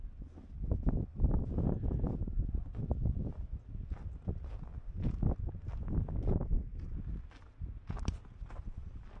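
Footsteps crunching through snow on a sidewalk, about two steps a second, over a steady low rumble. A sharp click comes near the end.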